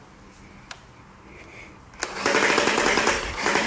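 Large motorised toy foam blaster firing full-auto: a fast, even rattle of shots that starts a little past halfway, breaks off briefly and starts again, after a couple of soft clicks.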